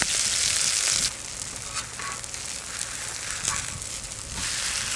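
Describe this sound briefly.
Batter pancakes of spring greens (toon shoots, stonecrop, water dropwort) sizzling as they fry in oil.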